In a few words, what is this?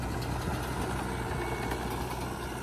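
diesel engine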